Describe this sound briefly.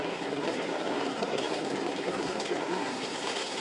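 Tracked forestry mulcher working brush: the engine runs under load while the rotor grinds and shreds shrubs and scrub into chips and dust, a steady, dense noise.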